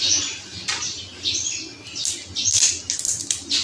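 Grilled shrimp being peeled by hand: the shell crackling and snapping off in a run of small sharp clicks. The clicks come mostly in the second half, with soft rustling before them.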